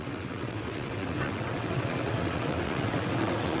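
A motor vehicle's engine running steadily, slowly growing louder across the few seconds as it draws nearer.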